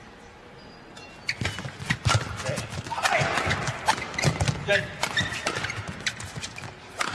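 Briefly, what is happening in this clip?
Badminton rally: the shuttlecock is hit back and forth with sharp racket strikes and quick footwork on the court, under a crowd that shouts and cheers in swells.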